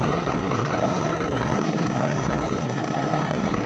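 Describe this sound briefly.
Bell 206 JetRanger III helicopter heard from inside the cockpit: its turboshaft turbine whine, several steady high tones, runs over a dense wash of engine and rotor noise as the helicopter moves low along a runway under power.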